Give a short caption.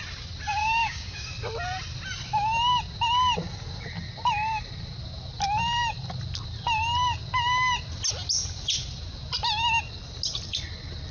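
Infant long-tailed macaque crying.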